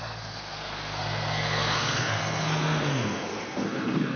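Low-flying airplane passing with a steady engine drone and high whine that both drop in pitch about three seconds in, followed by a loud crash and explosion as it hits the ground about four seconds in.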